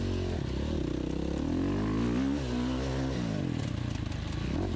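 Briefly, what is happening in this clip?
Enduro motorcycle engine revving hard, its pitch climbing and dropping back over and over as the rider accelerates and shifts, with no let-up.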